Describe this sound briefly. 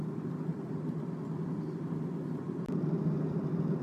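Jet airliner cabin noise in flight: a steady low rushing drone of engines and airflow.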